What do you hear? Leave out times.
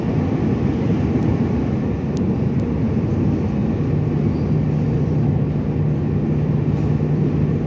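Running noise heard inside a TRA EMU800 electric commuter train at speed: a steady low rumble of wheels on rail.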